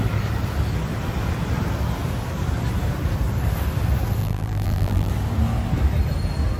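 Steady rumble of busy city road traffic.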